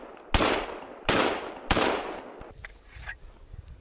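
Three shots from a JSD Arms 1911 .45 ACP pistol, about two-thirds of a second apart, each followed by a long echoing decay.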